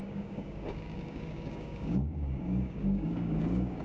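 Honda H-series four-cylinder engine in a Civic hatchback, heard inside the cabin, idling high: an idle fault the owner puts down to something left unplugged when the intake was off. About two seconds in the engine gets louder and heavier as the car pulls away.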